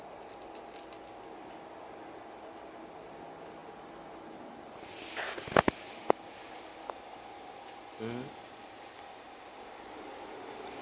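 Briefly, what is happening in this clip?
Crickets trilling in one steady, unbroken high-pitched note.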